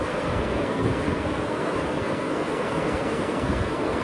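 Steady low background rumble and noise, of the kind that wind on the microphone or distant traffic makes, with no clear single event standing out.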